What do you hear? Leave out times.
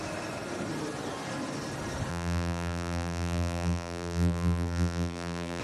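Steady rush of water spraying and splashing from jets across the ride channel.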